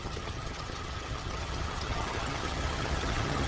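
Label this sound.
floodwater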